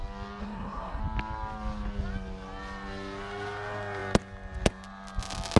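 Engine of an Extra 330 SC radio-controlled aerobatic model plane running in flight, its pitch slowly rising and falling. About four seconds in come two sharp firework bangs half a second apart, then a few more cracks near the end, from the pyrotechnics carried on the plane.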